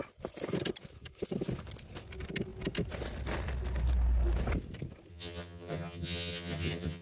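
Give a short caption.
Ratchet wrench tightening the skid plate's bolts from underneath the UTV: runs of rapid metallic clicking with pauses between, along with rattling and scraping of metal hardware.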